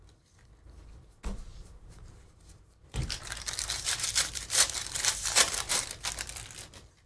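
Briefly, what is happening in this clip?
A 2019 Bowman Draft Jumbo foil card pack being torn open.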